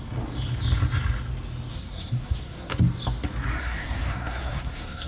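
Pencil scratching on paper in short drawing strokes, with a couple of sharp clicks about halfway through, over a faint low hum.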